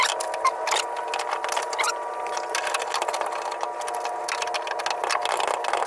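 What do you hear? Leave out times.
Rapid clicks and knocks from a swivel boat seat being handled and fitted into an aluminium jon boat, over a steady hum of several tones. The sound is thin, with no low end.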